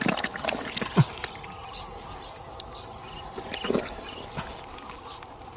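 Hands digging and scraping in wet mud and grass at the mouth of a hole: irregular crackles, rustles and soft knocks, a little louder about three and a half seconds in.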